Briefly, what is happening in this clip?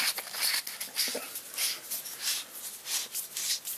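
Threaded aluminium tail section of a flashlight being screwed onto its body by hand.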